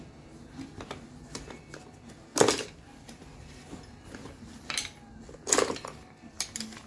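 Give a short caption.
Metal hand tools, mostly screwdrivers, clinking and clattering against each other in an open tool bag as a gloved hand rummages through it and pulls a bunch of them out. The clinks come singly and at irregular intervals, about seven of them, with a few louder clatters.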